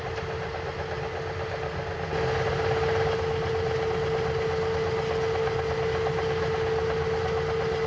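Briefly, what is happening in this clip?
Claas Lexion 760 combine harvester running steadily under load while harvesting rice: a continuous machinery drone with a strong, even hum held throughout.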